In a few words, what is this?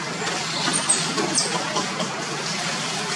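outdoor ambience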